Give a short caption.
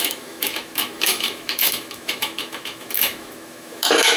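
Key sliding into and out of a five-pin FTH Thirard Adria euro cylinder: a quick run of sharp metallic clicks and scrapes as it rides over the pins.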